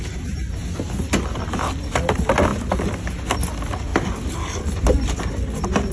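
Metal wire shopping cart rattling, with irregular sharp clicks and knocks, the loudest a little under two and a half seconds in, over a low steady rumble.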